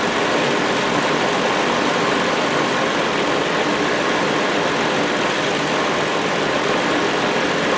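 2007 Hyundai Sonata's 3.3 V6 idling steadily with the A/C running: an even, unchanging engine-bay running noise.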